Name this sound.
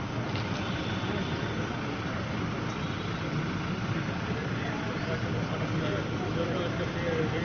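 outdoor ambience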